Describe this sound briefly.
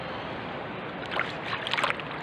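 Calm sea water lapping and splashing against the side of a small boat.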